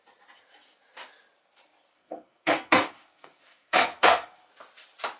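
Sharp wooden knocks and scrapes as a thin wooden keel strip is pushed and tapped into the groove cut in a red-pine hull slice, test-fitting it. The knocks come in two loud pairs a little over a second apart, with a softer knock before and after.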